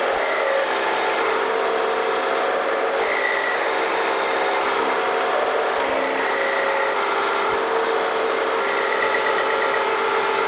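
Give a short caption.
Wells-Index vertical milling machine running with an end mill contour-cutting a radius corner, the audio sped up along with the time-lapse picture, giving a steady mechanical whine with several held tones.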